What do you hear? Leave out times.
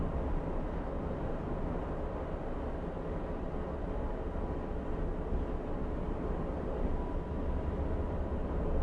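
Steady drone of a coach's diesel engine and tyre-on-road noise heard inside the driver's cab while cruising at about 90 km/h on the highway, with a faint steady whine over the low rumble.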